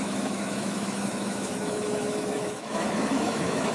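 Steady rushing noise of a moving vehicle with a faint motor hum under it, dipping briefly about two and a half seconds in.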